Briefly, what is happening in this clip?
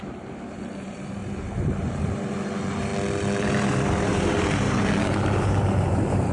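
A small helicopter's engine and rotor running.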